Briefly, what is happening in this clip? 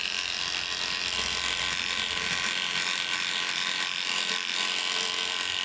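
Cordless electric dog clipper running steadily, a high even hum as it cuts through matted fur.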